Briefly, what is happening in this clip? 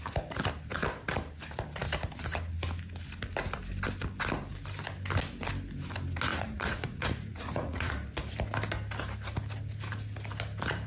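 A deck of oracle cards being shuffled by hand.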